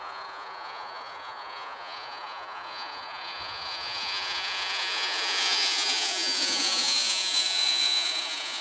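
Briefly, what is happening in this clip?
Electric ducted fan of a radio-controlled F-16 model jet (110 mm Jetfan driven by a Hacker E50 motor on 12S) whining in flight.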